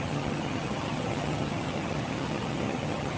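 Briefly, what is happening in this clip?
A rain-swollen, muddy river rushing fast over boulders in rapids: a steady, even sound of fast-flowing water.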